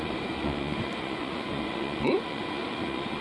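A standing narrow-gauge electric train's onboard equipment humming steadily, with a constant tone running through it. About two seconds in comes one brief, loud sound that sweeps up in pitch.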